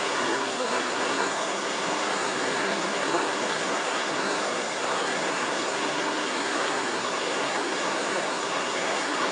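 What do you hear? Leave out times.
LABINS VORTEX high-shear homogenizer running steadily, its electric motor and rotating shafts churning a bucket of foaming liquid while dispersing CMC (carboxymethyl cellulose), with a steady hum.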